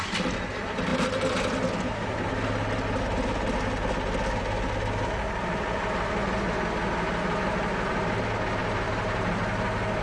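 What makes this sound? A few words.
tractor engine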